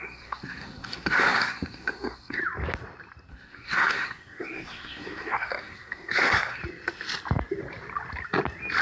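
Muddy paddy-field water being scooped up with a plastic jug and splashed out, in bursts about every two and a half seconds, with a couple of sharp knocks between them.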